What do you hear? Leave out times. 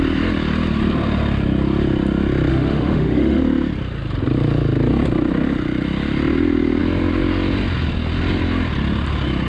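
Dirt bike engine revving up and falling off again and again as it is ridden round a track, with brief drops in the revs a few times.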